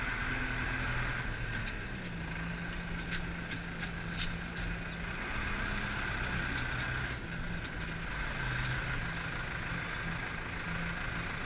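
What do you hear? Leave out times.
Zetor Forterra 115 tractor's four-cylinder diesel engine running, heard from inside the cab.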